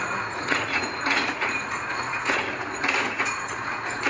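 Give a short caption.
Dog hook (snap hook) forming machine running.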